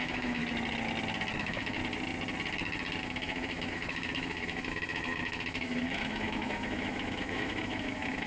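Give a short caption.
Racing snowmobile's 500 cc two-stroke engine running hard, heard from on board.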